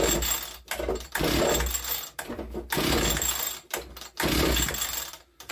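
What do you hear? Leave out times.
Spear and Jackson two-stroke petrol string trimmer being pull-started: about five pulls on the recoil starter cord, each a whirr of the engine turning over, without the engine catching. Its ignition switch is still off.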